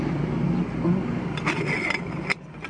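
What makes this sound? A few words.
moka pot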